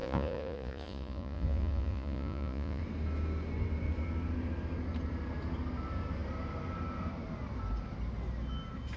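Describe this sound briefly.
Heavy diesel engines of dump trucks and a wheel loader running with a deep, steady drone.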